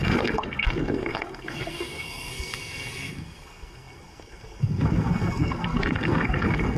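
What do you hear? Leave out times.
A scuba diver breathing through a regulator underwater: a hissing inhale.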